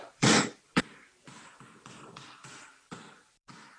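A basketball dribbled on a wooden floor: three loud bounces in the first second, then fainter bounces about three a second.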